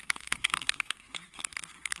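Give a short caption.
Heavy rain: a steady hiss of rainfall with dense, irregular taps of raindrops striking the camera close to the microphone.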